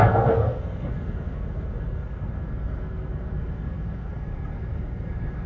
Sahurs, France - Sahurs ferry
Recording of Sahurs - La Bouille ferry, charging cars in aim to go to La Bouille, from the Seine bank.
18 September 2016